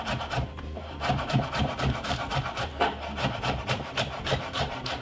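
Chef's knife slicing a spring onion on a wooden chopping board: quick, even strokes of the blade hitting the wood, about five a second.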